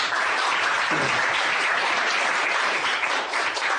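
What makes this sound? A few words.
audience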